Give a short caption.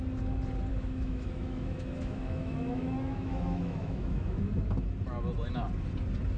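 Volvo tracked excavator's diesel engine running steadily under working load, heard from inside the cab.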